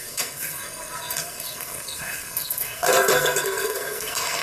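A metal ladle clanking against a metal wok: scattered light clicks, then a loud ringing clang about three seconds in that fades over a second or so. Faint bird chirps can be heard before it.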